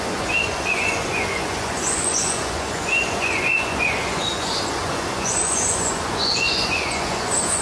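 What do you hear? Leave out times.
Small birds chirping and calling over and over, short repeated notes, over a steady background noise.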